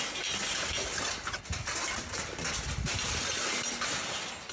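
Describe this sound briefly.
Wild hog piglets shut in a wire-mesh cage trap, their hooves scrabbling and rattling the wire floor and sides in quick clattering knocks.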